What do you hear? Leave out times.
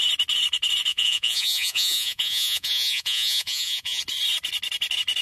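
White-throated kingfisher nestlings begging for food: a continuous, high-pitched squealing chorus made of rapidly repeated notes.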